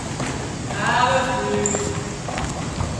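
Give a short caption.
Footsteps of a group of people walking and jogging across a hardwood gymnasium floor, a scatter of soft knocks.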